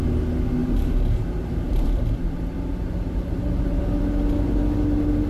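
Onboard sound of a vehicle being driven along a winding mountain road: a low rumble of engine, tyres and wind, with a steady engine note that climbs a little and grows stronger about three and a half seconds in.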